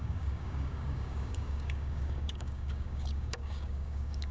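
Car engine idling, a steady low rumble heard from inside the cabin, with scattered small clicks from a spoon on the tray and eating.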